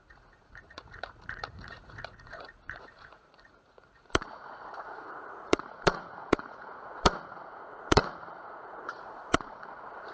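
Light clicks and rustling of movement, then, about four seconds in, a string of about eight gunshots at uneven spacing over some five seconds, two of them in quick succession.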